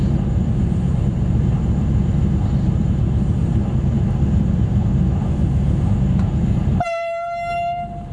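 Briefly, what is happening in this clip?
Renfe diesel locomotive on a Talgo train with its engine running in a steady low drone.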